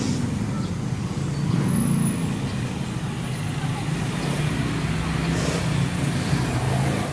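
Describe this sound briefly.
Road traffic.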